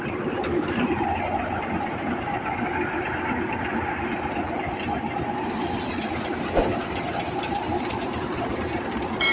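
Preet 987 combine harvester running steadily at full working speed while its unloading auger pours threshed wheat into a trolley. A few short clicks come in the second half, and near the end there is a sharp click followed by a ringing chime.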